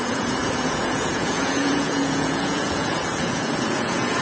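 Steady hum of a running machine motor, with a faint low tone that comes and goes.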